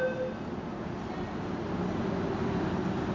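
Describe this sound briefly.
MTR Kwun Tong Line train pulling into the underground platform behind platform screen doors.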